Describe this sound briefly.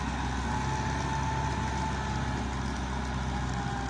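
Kubota M6040SU tractor's diesel engine running steadily under load while pulling a rotary tiller through wet rice-field soil, with a thin tone that wavers slightly in pitch above the engine note.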